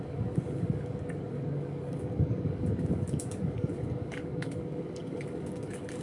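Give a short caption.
A person chewing chocolate with soft squishy mouth sounds, with scattered small clicks and crinkles from the foil wrapper of a chocolate egg being handled and peeled, over a faint steady hum.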